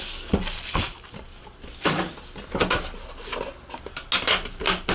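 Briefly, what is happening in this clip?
Cardboard card box being handled and opened: irregular rubbing, knocks and clicks of packaging on the table.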